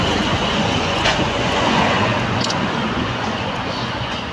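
Steady outdoor background rumble with a faint high hum, and a single sharp click about two and a half seconds in.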